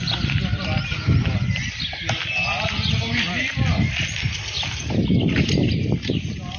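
A group of people talking among themselves outdoors, indistinct and at a distance, with a few sharp knocks near the end.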